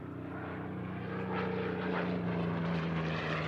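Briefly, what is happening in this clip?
Supermarine Spitfire Mk XVI's Packard Merlin V12 engine and propeller in flight, making several passes; each time the engine note slides down in pitch as the aircraft goes by.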